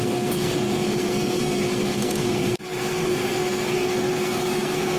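Tefal air fryer running at the start of a cooking cycle: a steady motor hum with rushing air from its fan. The sound drops out for an instant about two and a half seconds in.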